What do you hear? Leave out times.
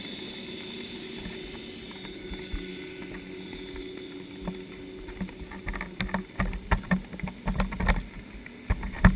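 Underwater sound picked up by a camera submerged in a lake: a steady hum carrying a few held tones that slowly shift in pitch.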